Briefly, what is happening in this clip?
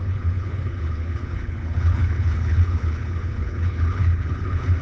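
Motorcycle ridden at road speed: the engine runs steadily under a heavy low rumble of wind on the bike-mounted camera's microphone.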